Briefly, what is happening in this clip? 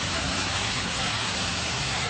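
Steady low road and engine noise heard inside a car's cabin, with no sudden sounds.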